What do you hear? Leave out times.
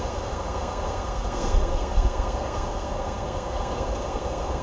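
A ratchet wrench tightening a new spark plug into an outboard engine's cylinder head, with a few separate sharp metallic clicks over a steady low rumble.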